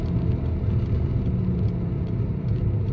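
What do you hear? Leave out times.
2007 VW Jetta driving, heard from inside the cabin: engine running at a steady speed over road rumble, its pitch drifting slowly down, on a road test of a freshly replaced 09G six-speed automatic transmission valve body.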